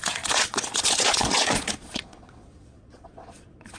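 Foil wrapper of a hockey card pack being torn open, a dense crackling rip lasting about two seconds.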